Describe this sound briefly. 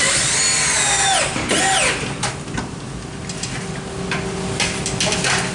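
A cordless drill whirs in short runs as it drives into wooden blocking.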